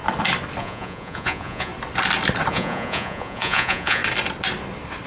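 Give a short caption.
Hand file rasping notches into the ends of RC glider pushrods with one sharp edge. It goes in about eight short runs of quick scraping strokes with brief pauses between them. The notches roughen the pushrod ends so that epoxy will key in.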